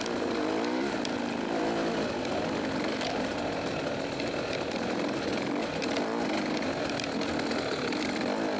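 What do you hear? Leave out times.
KTM 300XC two-stroke dirt bike engine, heard from on board, revving up and dropping back again and again as it is ridden along rough single track. Knocks and rattles from the bike over the bumpy trail run through it.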